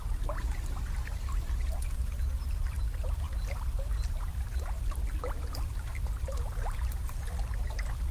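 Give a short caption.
Small river flowing, trickling and gurgling with many small bubbling plinks over a steady low rumble.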